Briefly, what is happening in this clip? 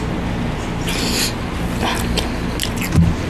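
A person chewing a mouthful of french fries, close to the microphone, with wet mouth clicks.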